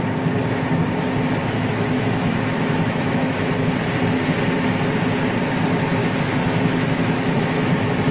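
Combine harvester running under load while harvesting corn, heard from inside the cab: a steady mechanical drone with a constant hum.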